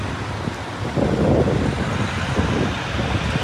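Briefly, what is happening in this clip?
City traffic on rain-soaked streets: cars and buses passing with a steady hiss of tyres and rain on the wet road.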